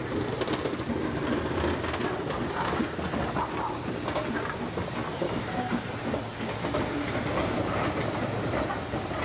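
Austerity 0-6-0 saddle-tank steam locomotive hauling a passenger train past, wheels clicking over the rail joints with a steady steam hiss.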